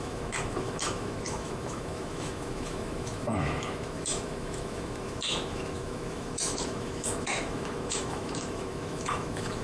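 Wet mouth and finger sounds of eating sauce-covered barbecue ribs by hand: about a dozen short smacks and clicks at irregular intervals, with one longer sound about three seconds in that drops in pitch.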